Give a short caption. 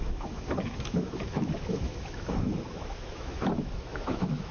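Wind buffeting the microphone with a steady low rumble, mixed with irregular rustles and knocks.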